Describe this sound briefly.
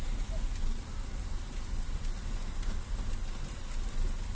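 Inside a car's cabin driving over a rough unpaved dirt road: a loud, steady low rumble of tyres and engine.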